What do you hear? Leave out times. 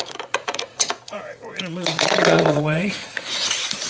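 Irregular small clicks, taps and scrapes of a screwdriver and metal hinge hardware being worked under a refrigerator door as the lower hinge is refitted, over a steady low hum.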